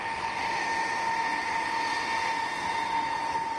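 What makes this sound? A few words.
diesel locomotive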